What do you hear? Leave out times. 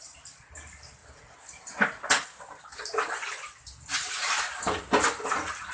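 Pots and pans being washed by hand in a basin of water.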